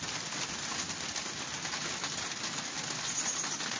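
Light rain falling on leaves and paving: a steady hiss of many small drops. A short high bird chirp comes about three seconds in.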